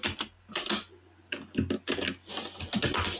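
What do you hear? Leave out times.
Typing on a computer keyboard: quick runs of keystrokes with short pauses between them, as a command is entered at a console.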